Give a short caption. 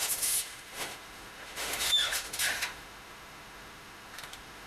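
Scratching and scraping inside a metal wood-stove flue pipe as its damper is turned and a trapped bird scrabbles on it.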